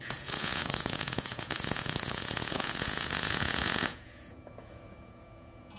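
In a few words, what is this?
MIG welder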